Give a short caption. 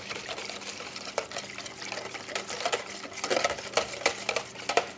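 Wire whisk beating fresh yeast into warm water in a plastic bowl, dissolving the yeast: quick, uneven clicks of the wires against the bowl with light sloshing of the liquid.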